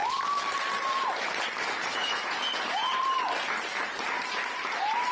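Audience applause starting suddenly at the end of a stage performance, with several long whistles rising and falling over the clapping.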